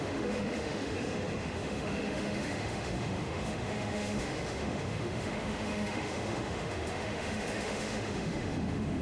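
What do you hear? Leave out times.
Freight train cars passing at speed.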